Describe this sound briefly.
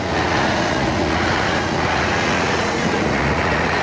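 Scania R620's V8 diesel engine running steadily.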